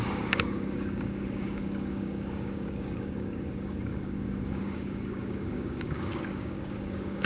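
Small creek running steadily over a shallow bed, with a faint steady hum under it and a few light knocks about half a second in and near the end.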